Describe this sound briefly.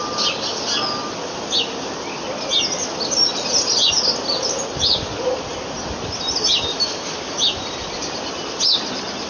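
Small garden birds calling.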